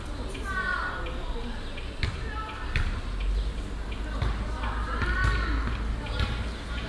Village main street, Bird cry, traffic sound, Near primary school, Construction sound
Taimali Township, 大溪土板產業道路, 23 March, ~16:00